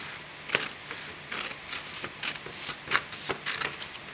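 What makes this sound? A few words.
scissors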